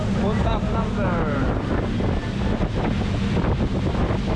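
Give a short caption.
Motorboat engine running steadily at cruising speed, a constant low hum, with water rushing along the hull and wind buffeting the microphone.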